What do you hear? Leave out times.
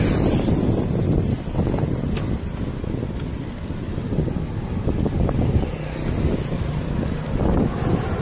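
Wind buffeting the microphone while riding along a road, a steady low rumble with a hiss of road and tyre noise.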